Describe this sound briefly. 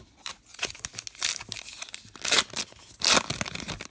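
A 2019 Topps Star Wars trading card pack's wrapper being torn open by hand.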